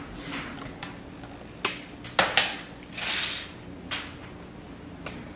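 Sharp clicks and light knocks of small ceramic bowls being handled and set down on a foil-covered tray, with a brief rustle about halfway through, over a faint steady hum.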